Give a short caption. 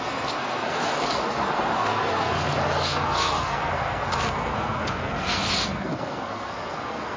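City street traffic.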